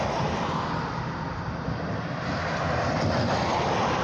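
Passing road traffic: a minivan driving by, its tyre and engine noise fading away, then another swell of traffic noise about three seconds in.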